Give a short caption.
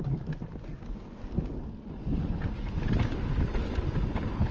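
Forbidden Dreadnought mullet mountain bike riding down a rough dirt trail: tyres rumbling over the ground, with frequent sharp clicks and rattles from the bike, and wind on the microphone.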